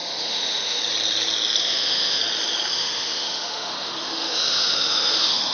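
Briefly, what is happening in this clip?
A fishing boat motoring past.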